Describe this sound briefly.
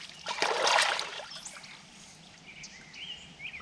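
Hooked channel catfish thrashing at the surface of the water, in three bursts of splashing.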